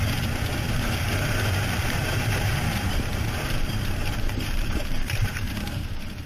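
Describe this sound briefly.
ATV engine running at low trail speed under a steady noise of riding over dirt and rocks.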